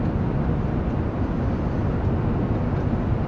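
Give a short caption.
Tractor engine running steadily under load as it pulls a John Deere round baler through hay, heard from inside the closed cab as an even drone.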